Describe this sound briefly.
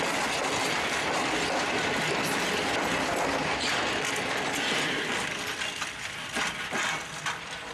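Loaded cement hopper wagons rolling past close by, their wheels clattering and rumbling over the track.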